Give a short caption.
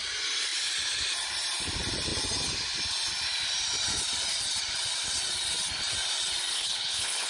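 Handheld angle grinder running, its abrasive wheel grinding the edges of steel knife blades. A steady high whine and grinding noise.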